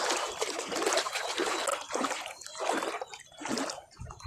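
Shallow water splashing and trickling in uneven bursts.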